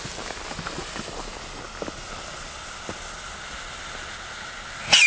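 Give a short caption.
Firework fuses hissing.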